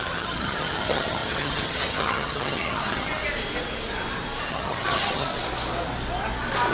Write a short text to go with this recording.
Walking through the traditional market, Binaural recordings, Sony PCM D50 + Soundman OKM II